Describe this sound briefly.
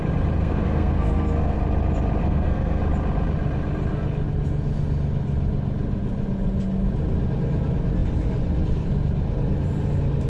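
City bus running, heard from inside the passenger cabin.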